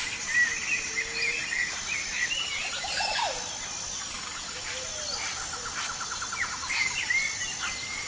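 Natural woodland ambience: birds chirping and calling over a steady high insect trill. Around the middle, a fast trill of rapidly repeated notes.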